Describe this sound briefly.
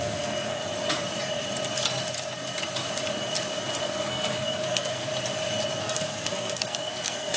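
A steady mechanical hum with a high whine runs throughout. Scattered sharp metallic clicks and taps come from hand tools on the motorcycle's engine casing and bolts.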